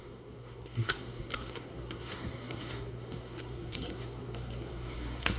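Trading cards being handled and sorted: faint scattered clicks and rustles of card stock, the sharpest about five seconds in, over a low steady hum.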